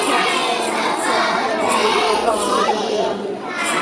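Many small children's voices at once on stage, a jumble of chattering and calling out, over a murmuring audience.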